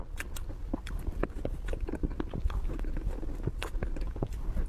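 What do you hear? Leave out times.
Close-miked eating sounds of soft cream mousse cake: wet mouth smacking and many quick, irregular clicks from lips and spoon, over a steady low hum.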